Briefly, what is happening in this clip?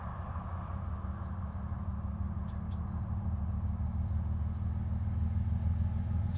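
Diesel locomotives of an approaching train running, their low engine drone growing louder as the train nears.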